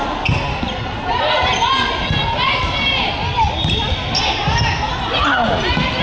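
Volleyball rally in a gym: a handful of sharp thumps of the ball being struck, the loudest about half a second in, over players' and spectators' voices echoing in the hall.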